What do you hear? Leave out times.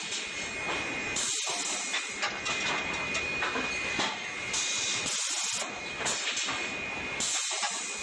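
Cameron Quick Rip industrial rip-saw line running loudly, its feed rollers and saw turning, with a thin steady high whine.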